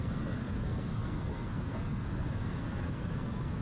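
Steady low rumble of wind buffeting the microphone, mixed with the drone of car traffic on the bridge roadway below.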